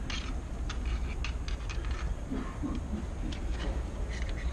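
Light, scattered clicks and rustles of plastic sensor housings and their cables being handled, over a low steady hum.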